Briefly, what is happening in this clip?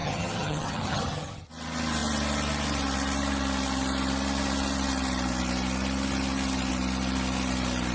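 New Holland 3630 tractor's diesel engine running hard, pulling a heavily loaded trolley.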